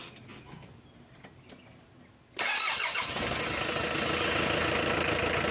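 4D56 diesel engine being started cold with its glow plugs disconnected: about two and a half seconds in it fires almost at once and settles straight into running steadily. The quick start is the sign of good compression and good fuel delivery.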